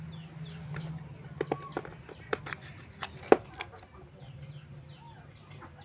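A handful of sharp clicks and taps from a small plastic accessory packet being handled on a tabletop, the loudest about three and a half seconds in, over faint chirping of small birds.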